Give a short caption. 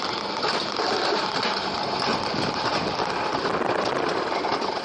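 Alpine coaster sled running fast down its tubular steel rails.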